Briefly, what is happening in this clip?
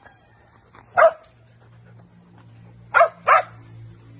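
Belgian shepherd dogs barking.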